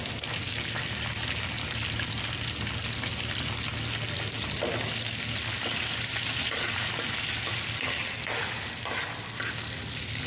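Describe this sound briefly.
Shallots, dried red chillies, curry leaves and mustard seeds sizzling in hot oil in a small pan, stirred with a metal spoon that scrapes and clicks against the pan.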